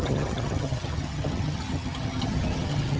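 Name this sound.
bus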